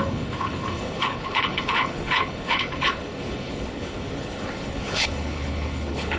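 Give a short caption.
Metal clinking of nuts and a spanner on an old steel drive sprocket being bolted onto its hub.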